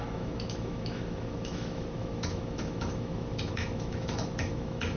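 Typing on a computer keyboard: irregular, light key clicks, faint against a steady low hum.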